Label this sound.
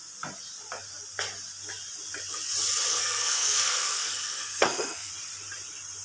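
water tap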